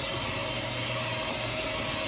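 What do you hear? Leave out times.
Electric hand mixer running steadily, its beaters whisking chilled custard with a cup of milk added to loosen it.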